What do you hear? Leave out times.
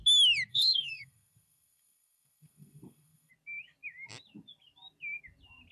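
Oriental magpie-robin singing.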